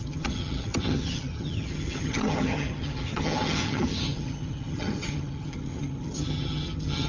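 Sewer inspection camera's push cable being fed down a drain line: scattered sharp clicks and knocks, the loudest about two seconds in, over a steady low rumble.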